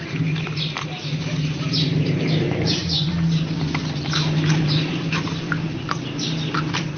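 A dog's mouth working at a crunchy cracker held out by hand: many small, irregular crunches and smacking clicks as it nibbles, over a steady low hum.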